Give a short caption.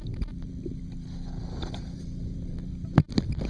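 Muffled underwater sound picked up by a waterproof camera moving through the water.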